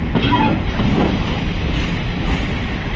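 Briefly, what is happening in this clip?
Railway coach rolling slowly over jointed track and pointwork, its wheels clicking and knocking irregularly over the rail joints under a steady running rumble.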